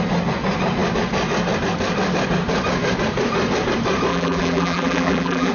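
Full-size steam locomotive dressed as Thomas the Tank Engine working a train of coaches, its exhaust chuffing in a fast, even beat over the rumble of the train.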